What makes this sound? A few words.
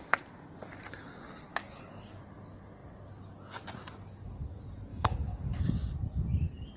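handling noise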